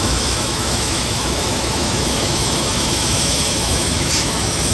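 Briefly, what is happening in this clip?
Western Maryland 1309, a 2-6-6-2 articulated steam locomotive, hissing steam steadily as it creeps forward with its tender and coach, with a few scattered knocks and clanks.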